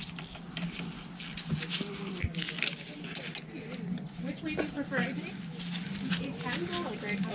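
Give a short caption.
Small metal clicks and scrapes of pliers working a steel cotter pin out of the castle nut on an ATV's lower ball joint.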